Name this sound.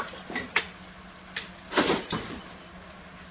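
debris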